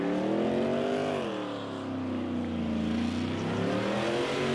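Car engine revving hard, its pitch climbing and falling in slow sweeps: it drops about one and a half seconds in and builds again toward the end.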